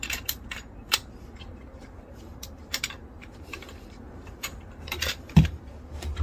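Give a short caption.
Irregular light clicks and taps of brass plumbing fittings and a corrugated stainless steel water hose being handled and screwed together by gloved hands.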